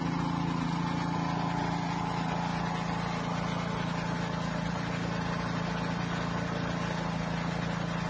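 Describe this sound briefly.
Small engine running steadily under load, driving a floating fish-feed pellet extruder as it turns out pellets, with an even low hum.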